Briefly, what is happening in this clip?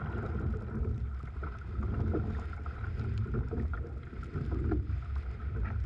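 Wind buffeting the microphone on a rowing boat under way, over the rush and splash of water as the crew rows.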